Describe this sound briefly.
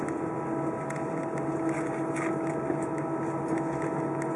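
Airbus A319 taxiing, heard from inside the cabin: the steady drone and whine of its jet engines at low taxi power, with light cabin rattles.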